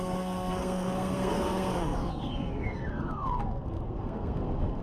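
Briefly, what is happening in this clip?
Brushless electric motor and propeller of an RC flying wing, heard from the onboard camera.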